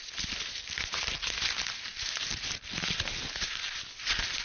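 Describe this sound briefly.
Squared paper crinkling and crackling continuously with many small snaps, as a crumpled paper ball is unfolded and folded into an origami rose.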